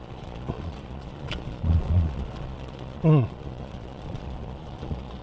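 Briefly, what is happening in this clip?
Rain pattering steadily on a Tesla Model X's glass roof, heard inside the cabin with road noise underneath.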